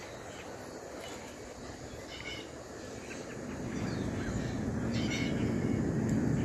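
Outdoor ambience with birds chirping a few times, over a low rumble that grows louder about halfway through and holds.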